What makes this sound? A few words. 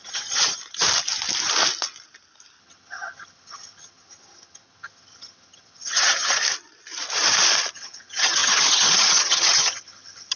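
leaf rustling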